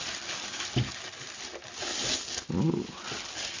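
Thin plastic bag crinkling and rustling as it is handled and pulled off an object.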